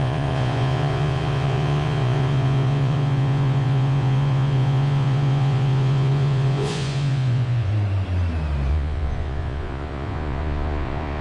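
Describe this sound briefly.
Turbocharged K20Z3 four-cylinder engine of a 2008 Honda Civic Si running under load on a roller dyno.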